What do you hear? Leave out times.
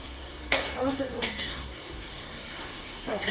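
Diced raw chicken breast sizzling in hot oil in a wok with sautéed onion, garlic and ginger as it goes in and is stirred, with a few sharp clanks of the metal spatula and bowl against the wok.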